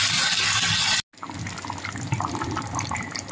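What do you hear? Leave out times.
Sliced onions and carrots sizzling in hot oil in a pot.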